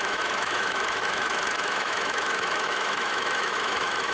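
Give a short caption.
Film projector running.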